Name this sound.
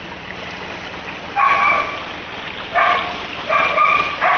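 dog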